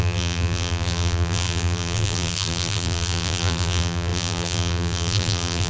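Foil candy wrapper crinkling and tearing as a bonbon is unwrapped by hand, irregular crackles starting about half a second in, over a steady low hum.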